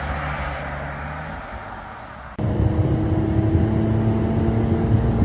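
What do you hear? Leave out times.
BMW E39 530i Touring's straight-six engine pulling through the gears, its pitch climbing and dropping back at each upshift.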